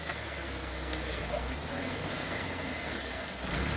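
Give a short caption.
Lifted, roll-caged Jeep's engine running at low revs as it crawls over boulders.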